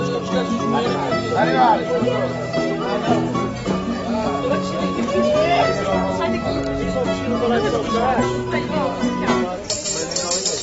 jantar em Trás-os-Montes
Portugal, 27 August 2010